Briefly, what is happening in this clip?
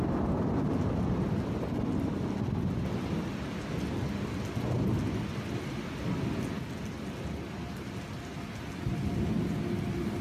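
Rain with rolling thunder.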